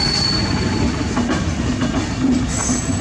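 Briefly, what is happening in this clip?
LHB passenger coaches rolling past at close range, their wheels clattering on the rails, with brief high-pitched wheel squeals.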